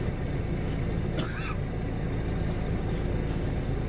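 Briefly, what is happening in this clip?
Interior of a Volvo B7RLE single-deck bus, its six-cylinder diesel engine running with a steady low drone.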